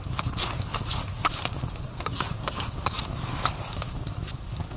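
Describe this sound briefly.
Wood fire crackling and popping.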